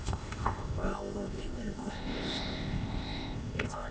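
A quiet, wavering, rattling hum from a voice performer: the changeling's chest-rattle purr, the sound it makes at a smell it loves.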